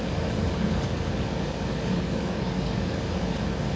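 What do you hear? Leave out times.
Iveco Crossway city bus running steadily: an even low engine and road rumble with a constant hum above it.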